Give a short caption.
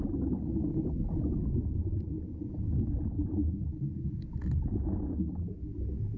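Underwater sound picked up by a diver's camera: a loud, churning low rumble of moving water with a few sharp clicks.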